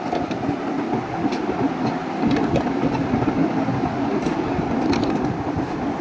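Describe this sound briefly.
Plastic building bricks clicking and tapping as small pieces are handled and pressed together.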